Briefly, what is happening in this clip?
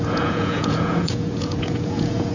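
Lock pick and tension wrench working the pin tumblers in the keyway of an old brass Segal padlock: a handful of sharp metal clicks at uneven intervals, over a faint steady hum.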